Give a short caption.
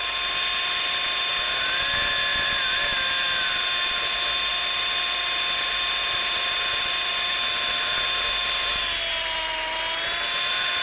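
MJX F45 electric RC helicopter's motor and rotor whining steadily, heard close up from on board.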